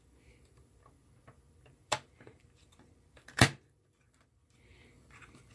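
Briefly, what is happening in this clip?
Clear laser-cut acrylic case panels of a clock kit being pressed together by hand: faint plastic taps and rubbing.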